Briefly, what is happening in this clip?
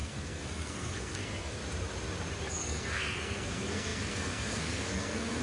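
Busy city street traffic, a steady low rumble of passing vehicles, with passers-by's voices faintly in the mix.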